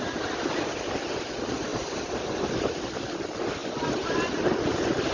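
Ocean surf breaking and washing up the beach in a continuous swelling rush, with wind buffeting the microphone.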